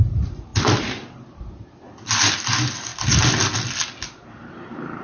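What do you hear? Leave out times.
Small beads clicking and rattling against each other as a beaded crown is handled and stitched with a needle and line, in three short bursts.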